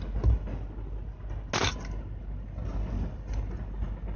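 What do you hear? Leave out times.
Canon F-1N 35mm SLR camera handled with its back open.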